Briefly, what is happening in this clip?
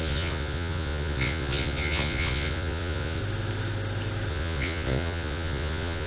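Wire whisk stirring thick béchamel in a saucepan.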